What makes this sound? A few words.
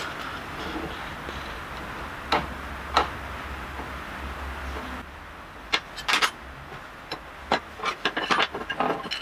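drill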